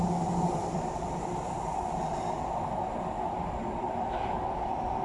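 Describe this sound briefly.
MTR East Rail Line R-Train (Hyundai Rotem electric multiple unit) running through the cross-harbour tunnel, heard from inside the passenger car. There is a steady rumble of wheels and rails.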